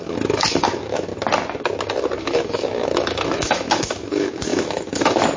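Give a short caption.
Two Beyblade Burst spinning tops launched into a plastic stadium, whirring and clashing with many sharp clicks and knocks.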